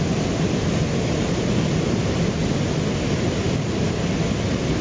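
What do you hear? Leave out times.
A few faint clicks.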